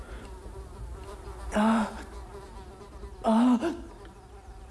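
A man gives two short, strained, rasping gasps after downing strong home-distilled moonshine, about two and three and a half seconds in. They are the choked reaction to the burn of the spirit. A faint steady buzzing runs underneath.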